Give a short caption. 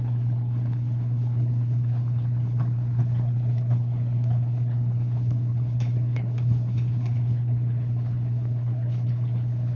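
Steady low electrical hum from a kitchen appliance.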